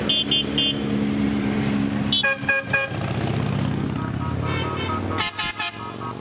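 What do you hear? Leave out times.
Motorcycles and scooters riding past with their engines running, while horns toot in short repeated beeps. The beeps come in several bursts.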